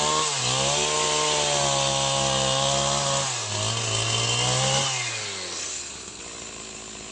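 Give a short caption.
Two-stroke chainsaw ripping lengthwise through a timber beam.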